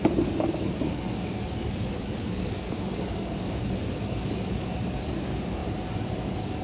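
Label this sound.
industrial machinery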